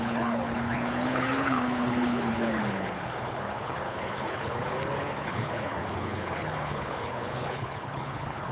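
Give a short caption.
Honda S2000's four-cylinder engine under hard acceleration on a cone course.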